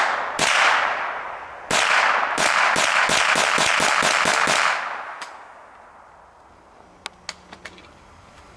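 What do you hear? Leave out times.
A rifle is fired at targets.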